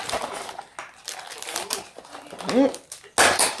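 Tea packaging crinkling and rustling in a series of small clicks as it is pried open by hand, with a sudden louder crackle about three and a half seconds in.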